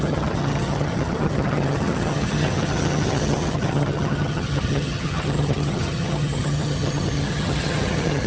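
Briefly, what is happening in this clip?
Royal Enfield Continental GT650's 648 cc parallel-twin engine running at highway cruising speed, with steady wind rush over the moving bike. The engine note rises and falls a few times with the throttle.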